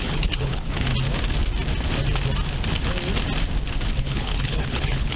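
Heavy rain drumming on a car's windshield and roof, with many sharp hits throughout, heard from inside the moving car over a low steady road and engine rumble.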